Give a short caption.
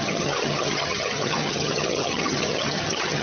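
Shallow stream of clear water flowing over pebbles and stones: a steady, faint rush of running water.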